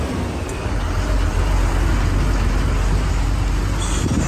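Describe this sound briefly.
Moving road vehicle on a mountain road: steady low engine and road rumble.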